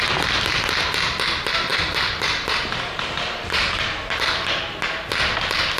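Paintball markers firing in rapid, irregular volleys of sharp pops, several a second, with a brief lull about two and a half seconds in.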